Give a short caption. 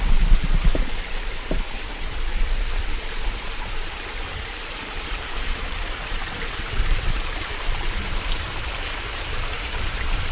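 Water running steadily, like a stream or trickle.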